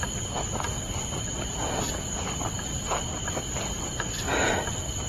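Crickets chirring in a steady, high-pitched night chorus, with faint footsteps in grass.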